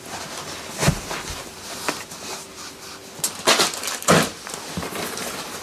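Scattered knocks and thumps of someone pulling on and stepping in lace-up leather boots on a floor. There is one knock about a second in, a few more near the middle, and the loudest sharp thump about four and a half seconds in.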